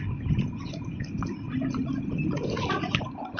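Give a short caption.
City street background: a steady low rumble with scattered light clicks and ticks.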